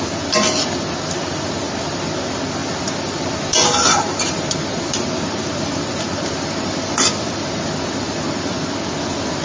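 A metal spatula stirring a thick vegetable curry in an iron wok, with a few sharp scrapes and knocks against the pan. The loudest burst of scraping comes about three and a half seconds in.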